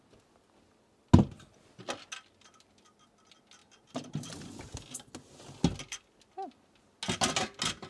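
A large lidded storage container being set down and shifted about on a closet floor. There is a sharp knock about a second in, then scattered knocks and scuffing, and a run of clattering near the end.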